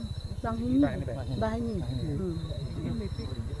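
A woman talking, with night insects chirping in a steady high tone behind her voice.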